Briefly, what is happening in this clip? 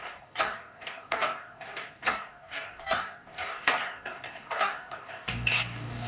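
Bolts being run into a VR38DETT engine's aluminium bell housing: first a quick, irregular string of metal clicks and clinks.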